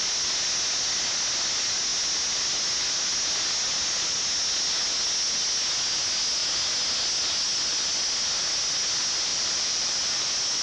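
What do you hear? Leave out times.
Steam locomotive's safety valves blowing off.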